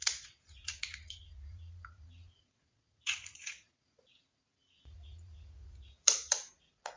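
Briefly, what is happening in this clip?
Raw eggs being cracked into a glass bowl.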